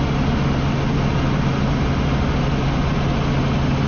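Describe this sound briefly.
Helicopter in steady flight: a constant, unchanging drone of engine and rotors, a low hum over an even rush of noise.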